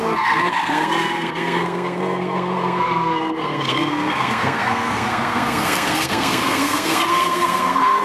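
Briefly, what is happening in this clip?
Drift cars sliding sideways at full power, their engines revving up and down over and over while the rear tyres squeal steadily.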